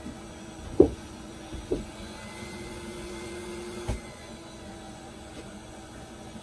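A few sharp knocks from work on a van's roof, the loudest about a second in, over a steady low hum. A short rushing noise comes near the end.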